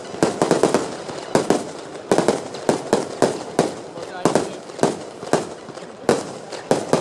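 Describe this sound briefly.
A Lesli 'Black Caiman' 82-shot compound firework cake firing continuously.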